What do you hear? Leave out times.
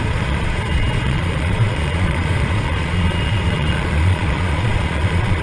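Single-engine light aircraft's engine and propeller running with a steady drone, heard from inside the cockpit, on approach to a grass airstrip.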